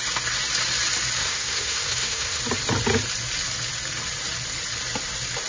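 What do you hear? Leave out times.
Bean sprouts and cabbage sizzling in oil in a nonstick wok as they are stir-fried, with a plastic spatula stirring and scraping through them.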